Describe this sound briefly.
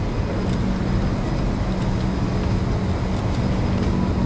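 Singapore MRT train standing at a station: a steady electrical hum with the rush of air-conditioning.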